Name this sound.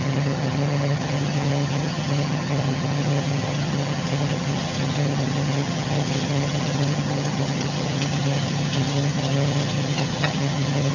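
frying meat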